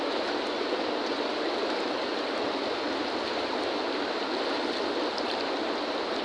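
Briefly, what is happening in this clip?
Steady rush of a fast-flowing river, with a couple of faint clicks.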